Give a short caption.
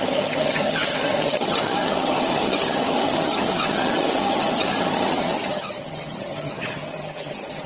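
Pack-Smart PIN mailer card-inserting and labelling machine running.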